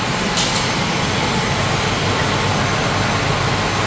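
Steady low rumbling background noise of a shop interior, with a faint brief hiss about half a second in.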